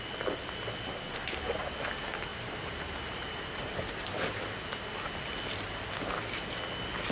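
Steady rush of flowing river water, louder with the current rain, under a continuous high-pitched insect trill. Scattered faint ticks, with a louder rustle near the end.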